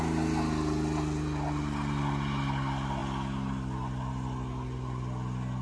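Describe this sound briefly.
Chevrolet S-10 pickup doing a burnout: the engine is held at high revs, its pitch slowly rising and falling, while the spinning rear tyre hisses on the pavement.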